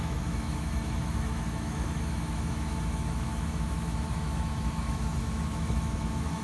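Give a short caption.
Putzmeister SIKA PM 500-PC shotcrete machine running steadily while its hydraulic spraying boom moves, with several steady tones over the running sound.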